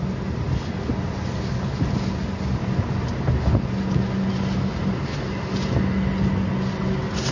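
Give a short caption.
Engine and road noise inside a moving Tata car's cabin, with a steady low hum.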